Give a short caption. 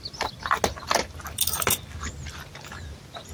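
A dog crunching and chewing a dry treat.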